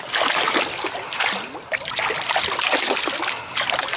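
Small stream water trickling and splashing, with short, uneven splashes rising and falling throughout.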